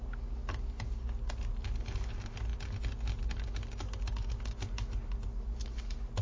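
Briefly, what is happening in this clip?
Rapid small clicks and scrapes of a precision screwdriver driving small screws into a laptop's cooling fans, over a steady low hum.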